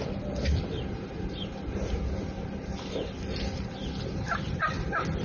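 Hereford–Berkshire cross piglets rooting in straw and wet ground: faint rustling with a couple of soft knocks near the start. About four and a half seconds in come three short squeaky grunts in quick succession.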